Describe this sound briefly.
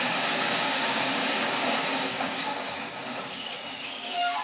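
A train pulling slowly into a station, with a steady rumbling run.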